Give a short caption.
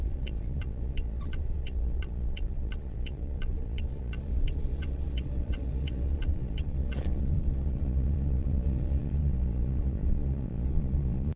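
Low road and engine rumble inside a moving Haval Jolion.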